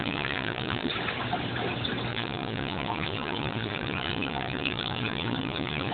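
Home aquarium water bubbling and trickling: a steady splashing with small drip-like ticks over a faint low hum.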